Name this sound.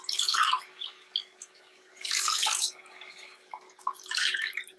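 pouring liquid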